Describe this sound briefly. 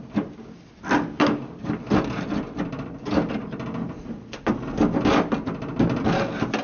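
Dremel rotary tool with a cut-off disc whining at high speed as it cuts the rusty sheet-steel edge of a door, the pitch dipping briefly under load.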